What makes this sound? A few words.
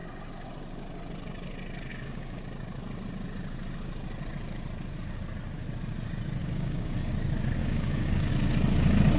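diesel train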